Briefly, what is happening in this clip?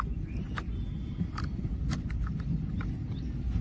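Low, steady outdoor rumble with a scattering of faint sharp clicks and ticks.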